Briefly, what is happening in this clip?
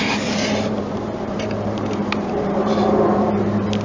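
An Amtrak train's locomotive running with a steady low drone.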